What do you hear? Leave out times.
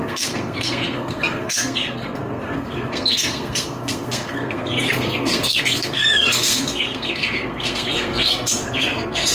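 Budgerigars chattering: a dense run of short, high-pitched chirps and squawks.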